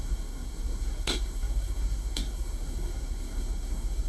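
Two short, sharp clicks about a second apart, the first louder, over a faint steady low hum.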